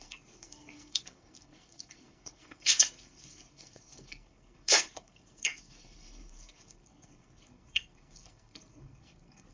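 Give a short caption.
Two people eating pounded yam and okra soup by hand: scattered short mouth smacks and clicks of chewing at irregular intervals, with quiet stretches between.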